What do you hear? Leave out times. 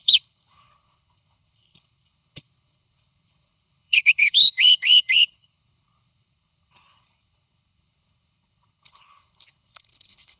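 Male orange-headed thrush singing in five separate phrases of rapid, varied high notes with pauses between.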